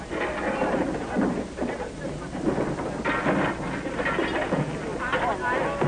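Men shouting and yelling over scuffling noise in a slapstick brawl, on an early-1930s film soundtrack with a steady low hum.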